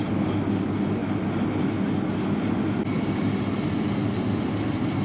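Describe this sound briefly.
Diesel engines of road-paving machinery, an asphalt paver and a road roller, running with a steady low drone that does not change speed.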